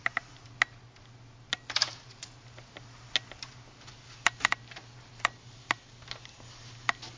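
Scattered, irregular sharp clicks and taps, a dozen or so, with a busier rattling cluster about two seconds in, over a steady low hum.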